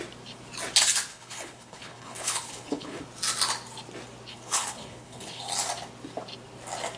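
Pringles potato chips crunching as they are chewed, in about six separate crunches, the loudest about a second in.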